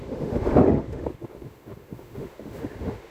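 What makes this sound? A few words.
wind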